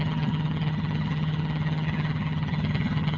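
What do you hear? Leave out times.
Engine of a motorized outrigger fishing boat running steadily under way, a fast even putter with no change in speed.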